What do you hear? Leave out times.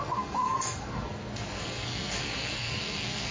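A person whistles a short tune of about eight notes.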